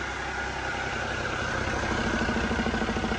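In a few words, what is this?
diesel engine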